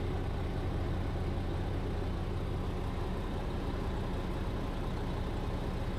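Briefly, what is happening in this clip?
Scania G480 truck's diesel engine idling steadily, heard from inside the cab.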